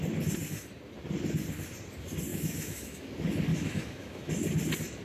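Freight train of crude oil tank cars rolling slowly past, its wheels clattering over the rails in a regular beat of about one surge per second.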